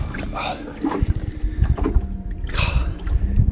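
Wind rumbling and buffeting on the microphone in an open boat, with water lapping and a few brief quiet spoken fragments.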